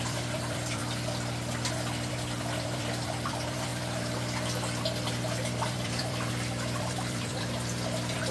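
Water trickling steadily in a small indoor aquaponics system, over a low steady hum.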